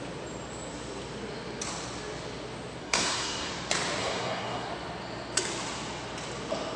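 Badminton rackets smacking a shuttlecock in a rally: about six sharp hits at irregular intervals, each ringing out in the large hall.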